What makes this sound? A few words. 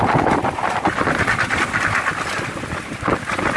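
wind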